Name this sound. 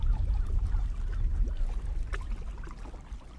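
water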